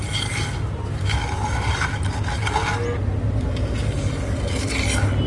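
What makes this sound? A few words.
spatula stirring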